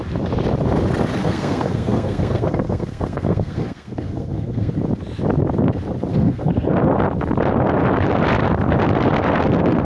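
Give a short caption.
Wind rushing over the microphone of a skier's camera during a downhill run, mixed with the rush of skis on packed snow.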